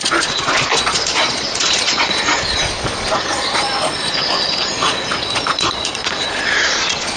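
Scottish terrier making small sounds as it plays about on the grass, with scattered short clicks and rustles.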